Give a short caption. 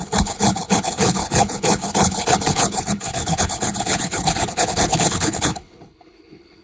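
A carrot being grated by hand on a flat stainless-steel grater: rapid back-and-forth rasping strokes in three long spells.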